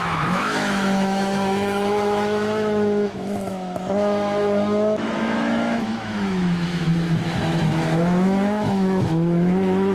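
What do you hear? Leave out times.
Hillclimb race car engine running hard at high revs, the note held steady with several brief dips.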